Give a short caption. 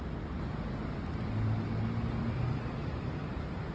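Steady city street traffic noise.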